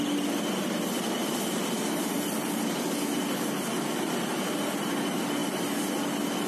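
Cotton waste recycling machinery running: loud, steady machine and blower noise with a hum that comes and goes and a faint high whine.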